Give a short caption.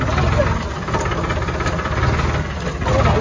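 A farm tractor's diesel engine running steadily under way, a low rumble with fast regular firing pulses.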